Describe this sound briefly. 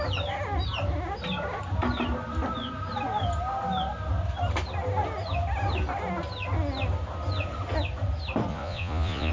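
Chickens clucking and peeping.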